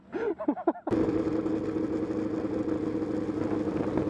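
A sport motorcycle, a Suzuki GSX-R600, ridden at a steady speed: its engine holds an even hum at steady revs under a constant rush of wind noise. It starts suddenly about a second in, after a brief voice.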